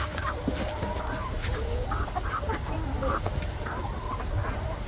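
A small flock of chickens clucking and chattering, short calls mixed with drawn-out murmuring notes, over a low rumble.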